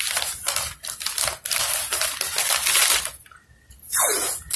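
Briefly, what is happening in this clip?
Green masking tape peeled off its roll in short, irregular pulls.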